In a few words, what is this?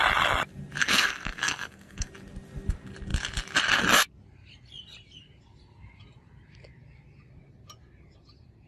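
arc welder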